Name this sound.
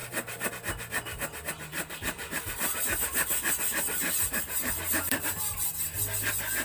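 hand saw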